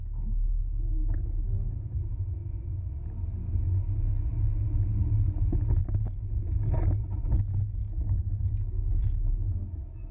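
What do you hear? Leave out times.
Jeep Wrangler TJ driving slowly over a rough off-road trail, heard on board: a steady low engine rumble.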